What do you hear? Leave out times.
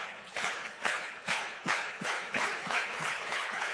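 Audience applauding: many hands clapping together, with some louder individual claps standing out.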